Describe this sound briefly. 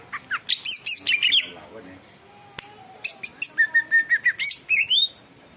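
Male green leafbird (cucak ijo) singing loudly in bursts of fast, varied whistled phrases and trills, with short pauses between them, including quick series of repeated rising notes.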